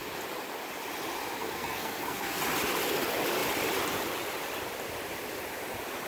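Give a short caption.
Surf washing onto a beach: a steady wash of waves.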